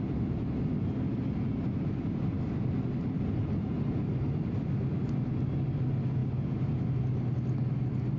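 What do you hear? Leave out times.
Steady cabin noise inside a Boeing 767-300 airliner descending on approach: the rush of engines and airflow.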